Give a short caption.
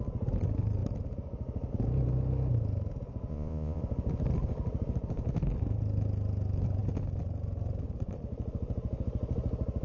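Suzuki DR-Z400S's single-cylinder four-stroke engine running on the move, repeatedly pulling and easing off so its note rises and falls, with rattles and knocks from the bike over rough ground.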